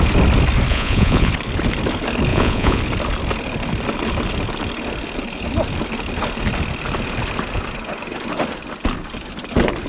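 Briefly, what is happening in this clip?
Mountain bike rolling over a loose, stony dirt track: tyres crunching on gravel and the bike rattling with many small knocks.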